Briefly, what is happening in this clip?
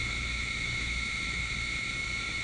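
A steady high-pitched whine over a low electrical hum, unchanging throughout.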